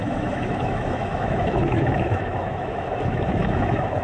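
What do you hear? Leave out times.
Underwater sound of a scuba diver breathing through a regulator.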